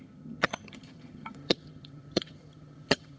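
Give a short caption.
Hatchet splitting firewood into kindling.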